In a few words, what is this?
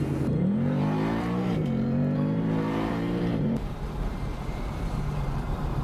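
car engine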